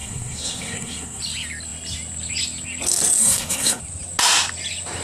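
Birds chirping faintly, then a sharp snap about four and a half seconds in as a bamboo finger slingshot's rubber bands are released. Near the end comes a loud crash as a clay pot is hit and shatters.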